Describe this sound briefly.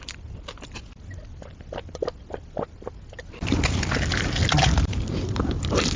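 Close-miked chewing and mouth sounds of someone eating rotisserie chicken meat, with many small clicks.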